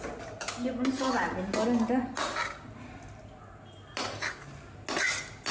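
A steel ladle clanking and scraping against a metal wok and cooking pot while chicken masala is scooped out over the rice. It gives several sharp metal knocks at irregular gaps, most of them in the second half.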